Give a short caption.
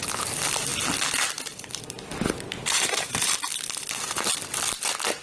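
Packaging crinkling and rustling close by as things are handled in a cardboard shipping box, in irregular spurts with short sharp scrapes.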